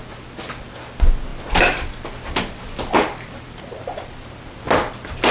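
Objects thrown around a room, knocking and thudding as they land: about six sharp, separate hits, with a faint steady low hum underneath.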